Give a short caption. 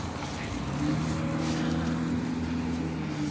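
Car traffic on the street: the noise of a passing car fades away.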